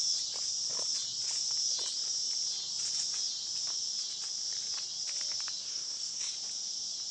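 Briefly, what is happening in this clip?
Steady chorus of insects chirring at a high pitch.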